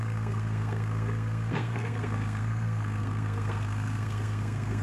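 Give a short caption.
Komatsu mini excavator's diesel engine running at a steady drone as the machine tracks downhill. A few sharp knocks cut through it.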